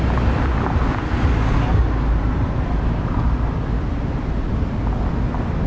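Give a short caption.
Street traffic: cars running along the avenue with steady road noise and a low rumble.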